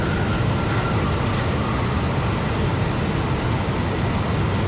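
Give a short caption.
JR West 223 series electric train running at about 120–130 km/h, heard from the driver's cab: a steady rumble of wheels on rail with a faint, steady high whine over it.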